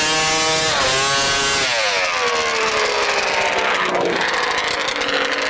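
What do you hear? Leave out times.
Snowmobile engine held at high revs with a steady whine as the sled climbs a steep snow slope.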